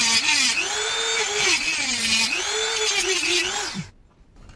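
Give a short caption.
Mini rotary tool with a cut-off disc running and cutting into the copper end of a refrigerator filter drier. Its whine keeps dipping and rising as the disc bites.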